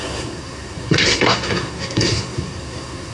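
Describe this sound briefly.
A small cardboard box knocked and scraped across a tiled floor by a small pet playing with it, in scattered bursts of sharp knocks and scrapes.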